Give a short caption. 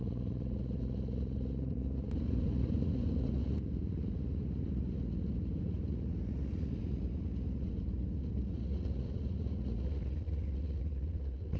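Suzuki Boulevard cruiser motorcycle's engine running while under way, loud and close.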